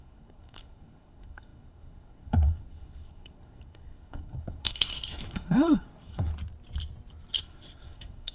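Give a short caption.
Hand screwdriver and small plastic RC car parts clicking and tapping as screws are driven into the Traxxas Slash's front suspension module.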